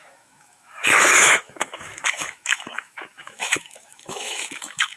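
A person chewing a mouthful of rice and canned sardines in tomato sauce: soft, scattered wet mouth clicks, with one short louder hiss about a second in.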